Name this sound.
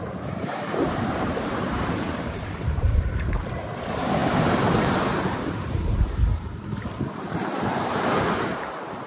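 ocean waves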